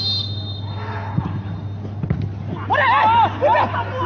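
A football kicked hard from a free kick: one sharp thud about two seconds in, with a smaller thump a second before it. A low steady hum runs underneath, and a man's voice comes in near the end.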